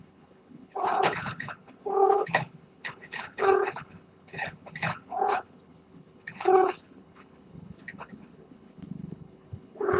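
A cat meowing repeatedly in short pitched calls, about eight of them. There is a pause of a few seconds before the last one.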